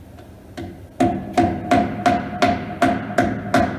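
A hammer tapping a 20-gram clip-on wheel weight onto the inner lip of an alloy wheel mounted on a wheel balancer. A few light taps, then from about a second and a half in a steady run of about nine sharp, ringing strikes, roughly three a second.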